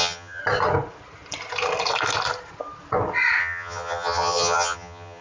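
Boiling Kashmiri tea brew splashing as it is lifted in a steel ladle and poured back into a steel pot, about three pours each lasting a second or so. This is the constant aerating of the green-tea decoction while it boils down to half.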